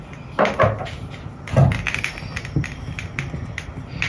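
Hot fat crackling and spitting in a non-stick frying pan on a gas burner, with a few knocks of the pan against the metal pan support as it is moved and swirled.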